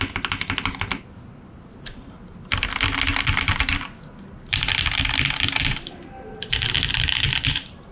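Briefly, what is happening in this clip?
Typing on a KFE CE mechanical keyboard with Gateron KS3 black switches, a polycarbonate plate, GMK keycaps and the case foam removed.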